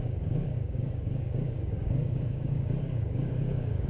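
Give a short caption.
Yamaha R3's 321 cc parallel-twin engine running at a steady road speed through an unbaffled Akrapovič slip-on exhaust.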